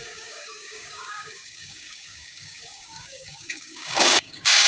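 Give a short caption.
Dry split urad dal pouring from a plastic bag into a ceramic bowl with a steady soft hiss.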